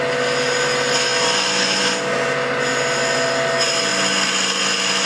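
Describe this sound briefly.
Wood lathe spinning a walnut blank at high speed while a duplicator's cutting tip shaves it: a steady machine hum under a hissing cut that changes in strength a few times as the tip moves along the template.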